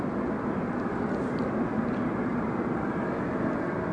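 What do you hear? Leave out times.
Steady, jet-like roar of a power plant across the lake: an even rushing noise that holds level without rising or falling.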